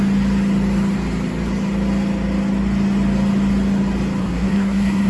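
Steady low machine hum with a low throb repeating about twice a second, from equipment running in the lab room.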